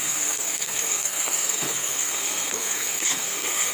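Chopped green beans and onion sizzling in hot oil in a metal kadhai, stirred with a steel spoon that scrapes and clicks against the pan now and then.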